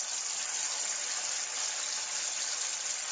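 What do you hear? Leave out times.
Marinated anchovies frying in hot oil in a wok, a steady dense sizzle.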